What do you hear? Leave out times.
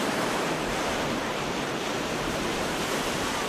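Steady rush of breaking surf and rough sea, with wind on the microphone.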